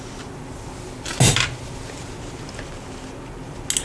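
A single sharp knock about one and a half seconds in, against quiet room tone.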